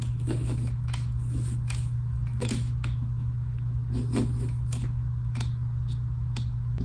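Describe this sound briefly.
Small knife cutting into a pumpkin's rind, a string of short, irregular scraping cuts and clicks over a steady low hum.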